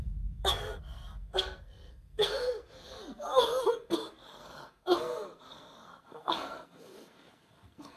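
A badly hurt woman coughing and gasping in a string of about ten short, strained coughs and breaths, choking on the blood in her mouth.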